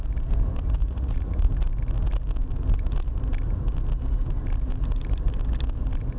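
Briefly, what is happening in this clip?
Steady low rumble of engine and road noise inside a moving car, picked up by a dashcam's microphone, with scattered faint ticks.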